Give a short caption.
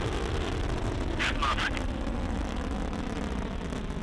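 Soyuz-2.1a rocket's first-stage RD-107A and RD-108A engines running at full thrust through lift-off and climb.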